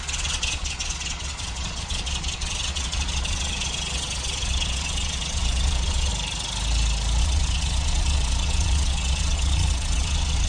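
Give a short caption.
Bedford 300 six-cylinder engine running on an open exhaust with no silencer, on its first start after a rebuild that followed a failed number 6 exhaust valve.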